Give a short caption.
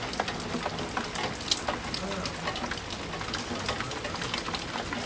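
Steady rain falling in a thunderstorm, a dense hiss of drops with many small sharp ticks.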